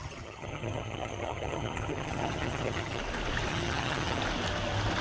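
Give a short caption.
Fast-flowing shallow stream rushing, with water splashing around the wheels of a Traxxas TRX-4 Sport RC crawler as it drives through.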